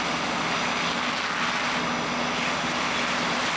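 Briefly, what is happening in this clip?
Fire truck diesel engine running steadily at raised revs.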